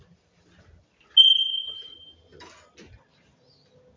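A single high-pitched ding that starts sharply and fades out over about a second, followed by a brief rustle and a click.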